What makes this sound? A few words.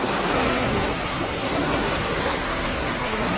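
ocean waves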